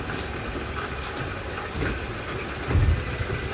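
Steady rainfall heard through a closed window, an even hiss of rain, with a couple of low thumps; the louder one comes about two and a half seconds in.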